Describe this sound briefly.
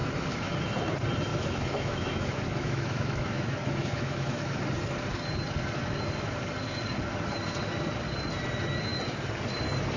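Electric-motor rotisserie grill machine turning skewers of sausages and pork over charcoal: a steady mechanical running noise with a low hum.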